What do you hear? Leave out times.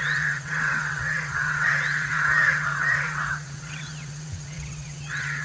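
Crows cawing around a dhole kill.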